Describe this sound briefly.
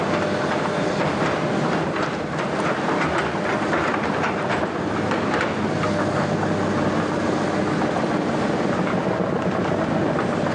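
Diesel engines of tracked excavators running with a steady hum.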